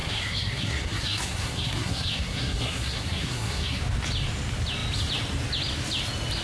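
Outdoor tree-canopy ambience: irregular runs of short, high chirps, about three a second, over a steady low rumble.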